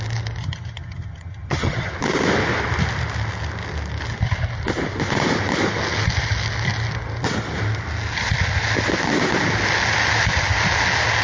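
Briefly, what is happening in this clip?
Aerial firework shells bursting one after another, with dozens of sharp bangs at irregular intervals over continuous crackling.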